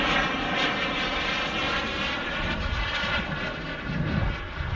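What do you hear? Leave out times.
Radio-controlled model airplane's engine running in flight, its pitch swinging up and down and growing loud in about four passes.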